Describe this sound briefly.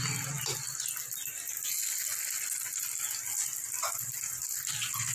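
Batter spooned into the hot, oiled cavities of a paniyaram pan: a soft sizzle, with a few light clicks of the spoon against the pan.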